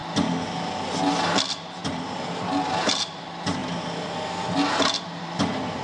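Small 25-ton hydraulic forging press at work drawing out a red-hot bar: its hydraulic power unit hums steadily, and a short hiss and knock comes with each press stroke, repeating at uneven intervals of about a second.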